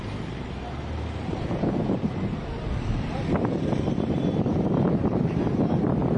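Turbulent river water below a dam spillway rushing steadily, growing louder between about one and three seconds in, with wind on the microphone.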